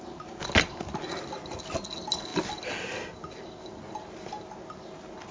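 Small bell on a cat's collar jingling as the cat leaps and bats at a dangling toy, with a sharp knock about half a second in and a short rustle around the middle.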